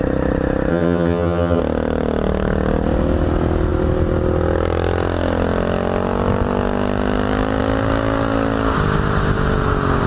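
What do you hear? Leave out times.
Honda XR650L's single-cylinder four-stroke engine under way, its pitch rising and falling again and again as the rider gets on and off the throttle through a run of curves. Wind rushes past the helmet-mounted microphone.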